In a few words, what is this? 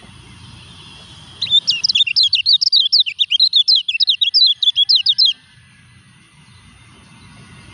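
white-eye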